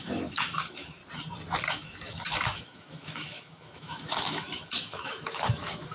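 Salad being chewed and crunched close to the microphone, with a handful of short, sharp clicks scattered through.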